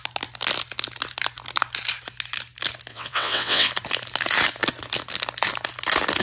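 Foil wrapper of a Pokémon TCG Shining Fates booster pack crinkling and tearing as it is pulled open by hand: a run of crackles, with louder rips about four and a half and six seconds in.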